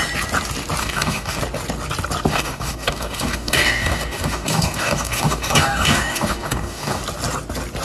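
A metal spoon beating butter and honey in a stainless steel mixing bowl: quick, steady scraping strokes against the bowl's side. Now and then a sharper clink makes the bowl ring briefly.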